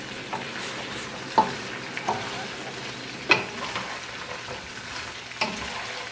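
Fried chicken pieces sizzling in a nonstick wok while being stirred with a wooden spatula: a steady sizzle with scattered knocks and scrapes of the spatula against the pan, the loudest about three and a half seconds in.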